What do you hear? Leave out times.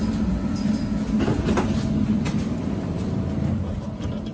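Electric tram running, heard from inside the car: a steady low rumble with a faint motor hum.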